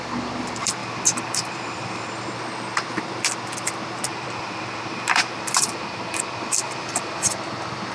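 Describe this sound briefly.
Scattered light clicks and taps from handling an Acer Aspire One netbook's loose, lifted keyboard, irregular and sharp.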